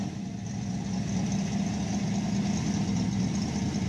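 1972 Dodge Demon's 340 cubic-inch V8 idling steadily and loudly.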